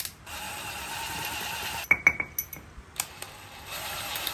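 Small metal parts clinking against each other. Two sharp ringing taps come about two seconds in and a few more just after three seconds, over a low steady hiss.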